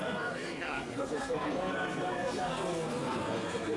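Several voices talking over one another at once: loud, unbroken chatter close to the microphone, with no single clear speaker.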